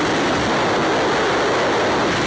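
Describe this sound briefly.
Steady rush of wind and road noise on a camera riding on a Ducati Scrambler motorcycle at highway speed, one unchanging roar with no engine note standing out.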